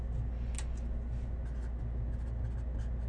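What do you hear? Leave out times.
Hands scratching and rustling on a tabletop.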